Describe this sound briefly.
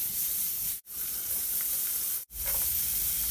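Sliced onions sizzling and frying in an oiled nonstick frying pan while a wooden spatula stirs and scrapes them.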